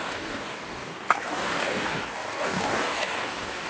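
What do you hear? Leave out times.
Rushing water like surf or a stream.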